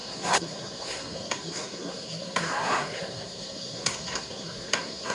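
Spatula stirring thick cucumber curry in a metal kadai: a few faint scrapes and taps against the pan, one a little longer about two and a half seconds in, over a faint steady low hum.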